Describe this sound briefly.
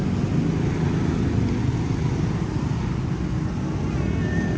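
Street traffic: a steady low rumble of passing motor vehicles.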